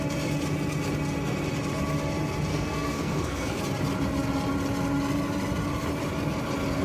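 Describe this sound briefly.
Self-propelled forage harvester chopping maize for fodder, its engine and cutting gear running steadily under load, with the engine of the tractor pulling the trailer alongside.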